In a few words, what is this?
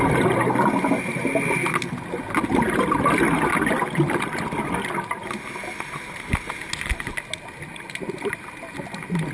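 scuba bubbles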